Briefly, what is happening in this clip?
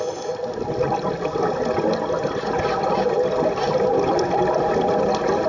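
Scuba regulator breathing recorded underwater.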